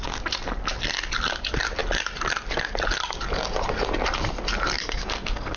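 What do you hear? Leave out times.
Close-miked crunching and chewing of raw marinated small crab, the shell cracking between the teeth in many quick, irregular crunches.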